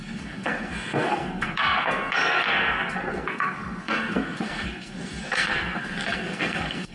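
Several irregular metallic clinks and clanks, each ringing briefly, as a removed motorcycle brake lever and hand tools are handled and set down.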